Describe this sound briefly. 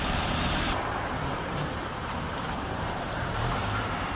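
Steady car engine and road traffic noise.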